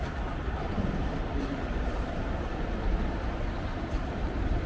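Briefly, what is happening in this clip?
Street traffic and bus engines running.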